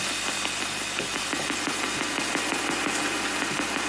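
Spirit box radio sweeping through stations: a steady static hiss broken by a sharp click about six times a second.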